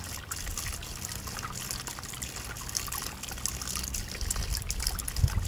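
A thin stream of water trickling and splattering from a plastic tub onto grass as a kitten's paw breaks it up.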